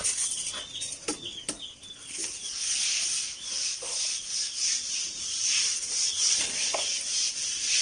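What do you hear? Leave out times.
Rhythmic scraping and rubbing of a spoon stirring and beating a thick mass of cooked beans in a large pot, with a hiss under the strokes.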